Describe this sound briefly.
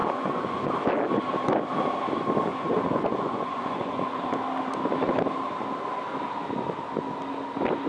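Rolls-Royce Trent 700 turbofans of an Airbus A330-300 on final approach: a steady whine with fainter higher overtones, over gusty wind crackling on the microphone.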